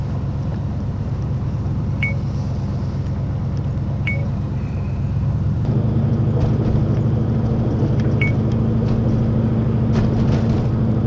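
Car engine and road noise heard inside the cabin through a dash cam's microphone while driving: a steady low hum that gets louder about five seconds in. Three short, high chirps are heard over it.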